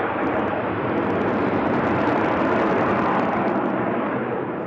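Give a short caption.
Fighter jet engines heard in flight.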